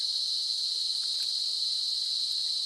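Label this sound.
insects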